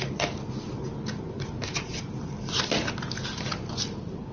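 Tarot cards being handled as a card is drawn from the deck: a few light clicks near the start and one sharper card snap about three seconds in.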